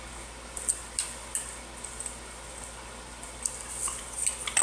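Scattered light clicks and taps of a hand craft tool and small paper pieces handled on a craft mat: a few single taps in the first two seconds and a quick cluster of louder ones near the end.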